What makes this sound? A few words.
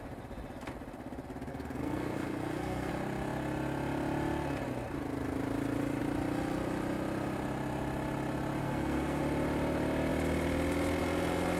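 motorcycle engine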